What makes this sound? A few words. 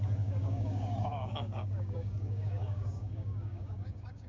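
car engine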